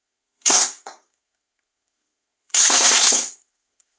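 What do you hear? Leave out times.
Lego rubber-band machine gun firing.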